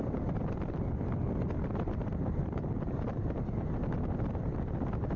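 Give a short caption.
Steady wind rush over the microphone with the road and engine noise of a moving vehicle.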